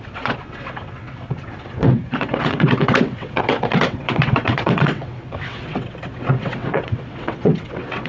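A brown hardshell guitar case shut with a thump about one and a half seconds in, followed by a quick run of sharp clicks and snaps as its metal latches are fastened. A few scattered lighter clicks and knocks follow near the end.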